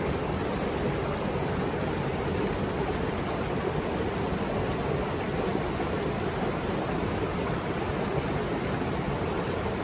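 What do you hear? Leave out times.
Small rocky mountain stream running steadily over a low cascade and riffles, an even, unbroken rush of water.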